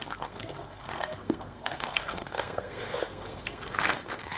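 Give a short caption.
Close-up eating sounds of spicy papaya salad with blue swimming crab: chewing, crunching and small wet clicks of crab shell and salad.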